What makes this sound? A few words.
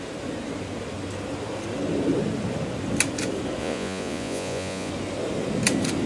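wind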